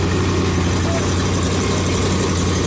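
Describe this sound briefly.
TVR Griffith's Ford small-block V8, fed by a row of downdraft carburettors, running steadily at idle with an even, unchanging note.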